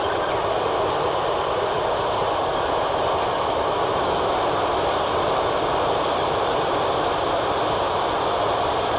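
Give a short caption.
MTR South Island Line train running through a tunnel, heard inside the car: a steady, loud rushing noise.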